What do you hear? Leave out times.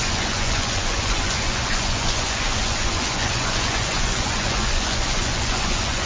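Steady rain falling, a dense even patter of drops with no thunder.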